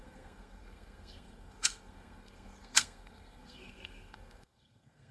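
Three sharp clicks about a second apart over a low steady hum, the last two the loudest; the sound drops out abruptly near the end.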